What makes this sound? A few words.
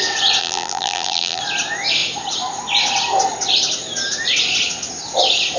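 bird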